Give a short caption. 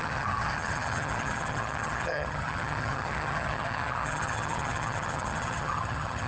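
Outdoor ambience dominated by a fluctuating low rumble of wind on the microphone, with indistinct distant voices.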